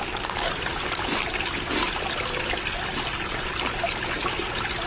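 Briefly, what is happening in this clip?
Summer countryside ambience.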